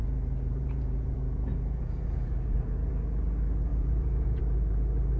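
Mazda CX-5 engine idling steadily just after being started, heard from inside the cabin as a low, even hum.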